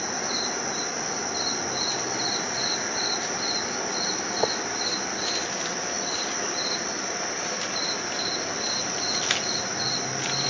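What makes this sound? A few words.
cricket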